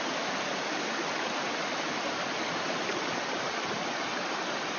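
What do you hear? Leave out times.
Steady rush of water among rocks, from surf washing between boulders and a shallow creek running over stones.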